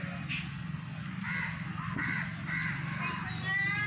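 A bird cawing a few times with short harsh calls, the loudest call near the end, over a steady low hum.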